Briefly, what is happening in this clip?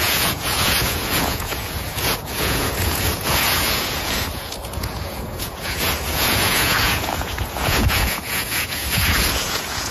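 Irregular rustling and rubbing in many short bursts as gloved hands work through moss and grass, picking mushrooms.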